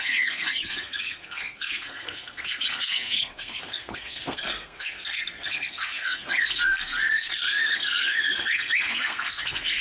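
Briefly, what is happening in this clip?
Many cage birds, cockatiels among them, chattering and squawking without pause.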